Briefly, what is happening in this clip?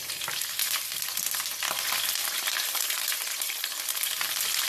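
Fresh curry leaves and whole spices frying in hot oil in a stainless steel wok: a steady sizzle full of many sharp crackling pops as the leaves spit in the oil.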